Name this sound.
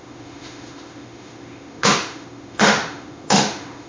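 soap mold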